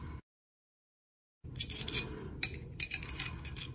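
Small metal lock and handle parts clicking and clinking as a cylinder lock and its tab are worked into a cooler door handle. The sound drops out completely for about a second near the start, then comes back as a string of sharp clicks, the sharpest near the end.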